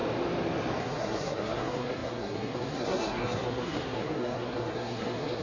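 Steady room noise of a large indoor shopping-centre food court: a constant drone with faint, distant voices mixed in, and a single brief knock about three and a half seconds in.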